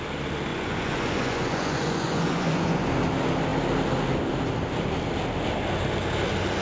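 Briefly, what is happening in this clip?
Heavy diesel trucks hauling railcars on trailers pass slowly below, a steady mix of engine drone and tyre rumble.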